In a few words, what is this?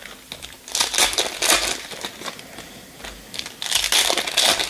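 card pack wrapper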